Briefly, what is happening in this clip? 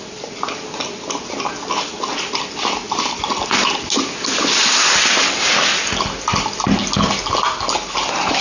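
Staffordshire bull terrier puppy lapping and licking a drink out of a glass tumbler.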